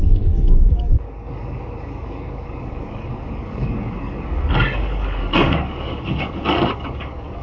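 Dashcam cabin audio: a loud low road rumble that cuts off about half a second in, then a quieter hum with three short scraping crunches between about four and a half and six and a half seconds in, as a truck tractor unit pushes into the side of a car.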